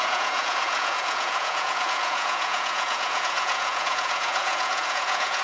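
Steady mechanical buzz of a small mains-powered appliance running while it rests on a mat of rusty metal mattress springs, the springs rattling with its vibration.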